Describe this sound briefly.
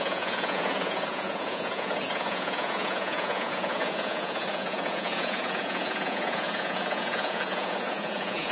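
Borewell drilling rig running: a loud, steady noise of the drill working, with a few brief sharp knocks.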